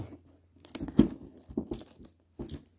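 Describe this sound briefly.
Adhesive tape being picked and peeled off a cardboard figure box.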